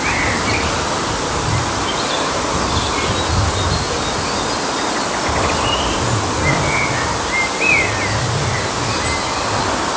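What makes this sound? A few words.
birds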